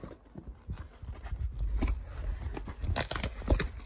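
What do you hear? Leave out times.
Packing tape being ripped and peeled off a small cardboard box, with the cardboard crackling and knocking as it is handled, in a run of irregular rips and rustles.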